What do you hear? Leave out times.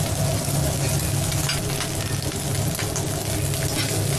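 Cheese-topped beef burger patties sizzling steadily on a flat-top griddle over a low hum, with a few short clicks and scrapes of a metal spatula against the griddle.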